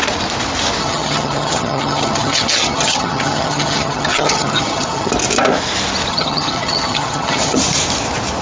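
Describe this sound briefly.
Gloved hands scooping potting compost out of a metal bucket: a handful of short rustling scrapes.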